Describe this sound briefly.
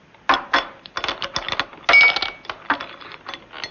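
Glassware and ice cubes being handled as drinks are made: a scattered series of sharp clinks and clicks, two of them with a brief glassy ring.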